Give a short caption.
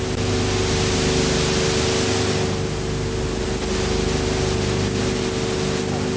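Steady hiss with a steady low hum, the background noise of an old film's sound transfer.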